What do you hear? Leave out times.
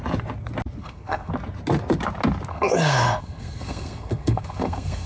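Hands working a soapy SumoSpring rubber helper insert onto a van's front coil spring: scattered knocks and taps of rubber against the spring and wheel well.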